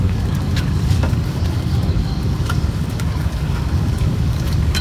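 Street background: a steady low rumble with a few light clicks and clinks scattered through it.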